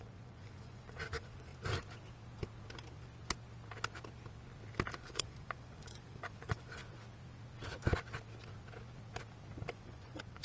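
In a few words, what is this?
hand tool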